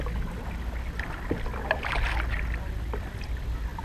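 Pedal kayak moving slowly through calm water: scattered small ticks and light splashes of water at the hull, over a low steady rumble of wind on the microphone.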